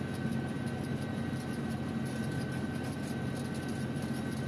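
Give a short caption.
Tractor engine running with a Hesston 745 4x5 round baler working behind it, driven through the PTO shaft while baling hay. It makes a loud, steady mechanical din with steady whining tones that shift a few times.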